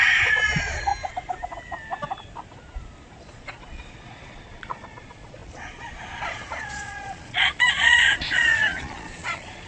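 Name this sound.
rooster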